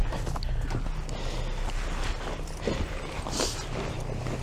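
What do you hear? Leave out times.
Footsteps and rustling through low shrubs on a rocky shore.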